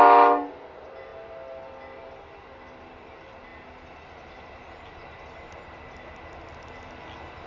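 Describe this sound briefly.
Amtrak San Joaquin passenger train rolling past with a steady rumble.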